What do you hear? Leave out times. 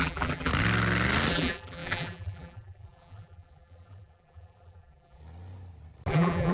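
The JCB GT dragster backhoe's 1,500-horsepower engine running hard as the machine is driven.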